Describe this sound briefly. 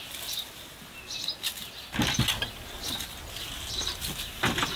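Outdoor garden ambience: a few sharp snaps and rustles at irregular intervals.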